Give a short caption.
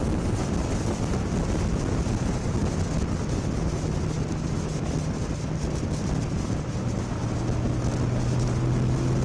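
Motorcycle engine running at a steady cruise, heard through heavy wind rush on a helmet-mounted camera.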